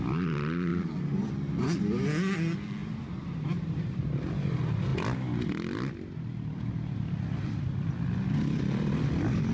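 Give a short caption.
Motocross dirt bikes riding a dirt track, their engines revving up and down through the gears.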